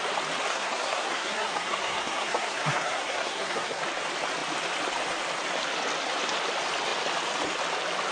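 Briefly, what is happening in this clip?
A small mountain stream running and splashing down a steep rock face, steady throughout.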